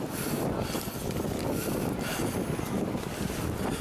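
Blizzard wind buffeting the microphone: a continuous rough rumble with hiss that rises and falls in gusts.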